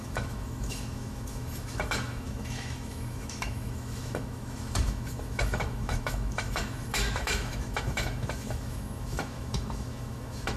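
Light bulb being screwed by hand into a recessed ceiling light's socket: irregular clicks and scrapes as the bulb knocks against the metal trim ring and turns in the socket, over a steady low hum.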